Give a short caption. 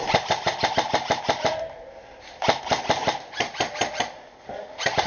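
HK416-style airsoft electric gun (AEG) firing on full auto.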